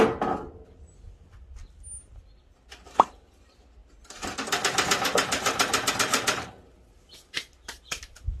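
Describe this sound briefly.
Metal clanks and knocks as the lower firebox and ash-bin parts of a Masterbuilt Gravity Series 1050 charcoal grill are handled.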